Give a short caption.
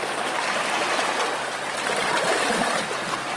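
Shallow seawater washing and trickling over and between shore rocks: a steady rush of moving water that rises and falls a little.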